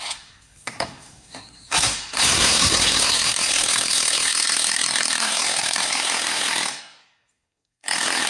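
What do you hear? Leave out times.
Bauer 20V cordless impact wrench hammering on the flywheel gland nut of an air-cooled VW Beetle engine.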